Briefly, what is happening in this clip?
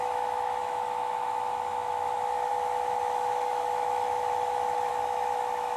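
Old-fashioned handheld hair dryer switched on.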